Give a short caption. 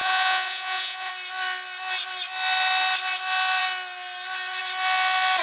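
DC 24V mini lathe's motor running with a steady whine while a small hand chisel cuts grooves into a spinning wooden dowel, in repeated scraping bursts.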